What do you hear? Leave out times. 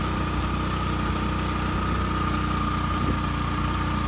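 Vehicle engine and road noise heard from a moving vehicle.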